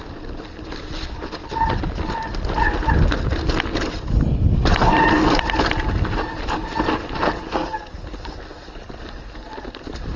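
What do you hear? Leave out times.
Mountain bike descending a rough dirt trail at speed: tyres rumbling over the ground and the bike rattling and knocking over bumps.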